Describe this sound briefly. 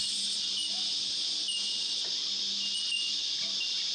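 Steady high-pitched insect chorus droning in a sunny garden.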